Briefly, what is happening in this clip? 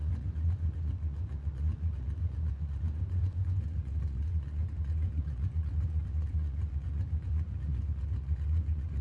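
Cammed Chevrolet small-block 305 V8 (Summit 1103 cam, Edelbrock Performer intake and 1406 carburettor) idling steadily through long-tube headers and Purple Hornies glasspack mufflers dumped in front of the rear axle.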